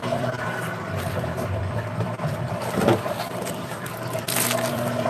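Phone handling noise as the phone is carried and moved, with rubbing and a couple of knocks about three seconds in and near the end, over a steady low hum.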